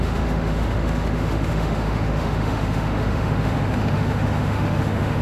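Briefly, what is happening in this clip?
Engine of a vintage Ford tractor running steadily under way on the road, heard from the driver's seat.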